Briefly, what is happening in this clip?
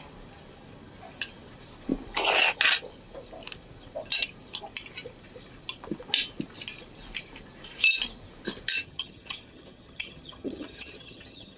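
Spoons and forks clinking and scraping on china plates and a large aluminium serving pan as people eat, in irregular light clinks. Under it, a steady high chirring of crickets.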